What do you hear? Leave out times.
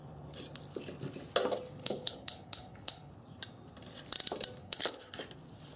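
Sharp metallic clicks of an Ancor 702010 ratcheting crimper closing on a heat-shrink butt connector. The clicks come in scattered groups.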